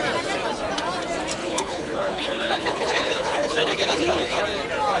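Crowd chatter from a rugby match: many spectators' and players' voices talking over one another at a steady level, with no single speaker standing out.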